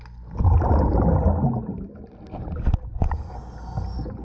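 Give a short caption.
Underwater sound of a diver breathing through a regulator.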